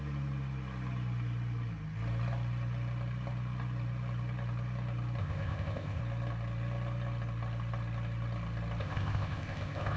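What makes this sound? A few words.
car engine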